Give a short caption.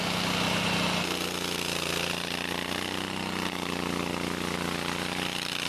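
Honda iGXV800 V-twin petrol engine of a Stella URS100 remote-controlled tracked rotary mower, running steadily while the machine pushes through brush and brambles.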